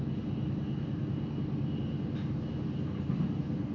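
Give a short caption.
Interior running noise of an NS VIRMm double-deck electric train at speed: a steady low hum with faint scattered ticks.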